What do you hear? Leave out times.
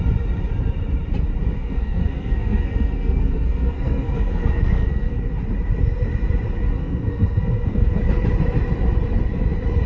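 Vintage BMT Standard subway car running along the track, heard from inside at the front window: a steady, loud rumble of wheels on rail with a steady whine running through it.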